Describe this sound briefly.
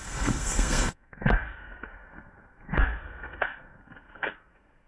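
Several shotguns fire a ragged volley into a low-flying flock of sandhill cranes.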